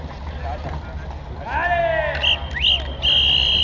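A loud shout about halfway through, then a high-pitched whistle: a short note, a quick rising note, and a held note of about a second near the end. A steady low rumble runs underneath.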